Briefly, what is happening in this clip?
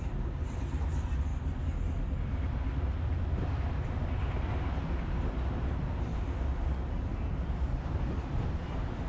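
Small motorboat's engine running steadily as a low rumble, with water and wind noise over it.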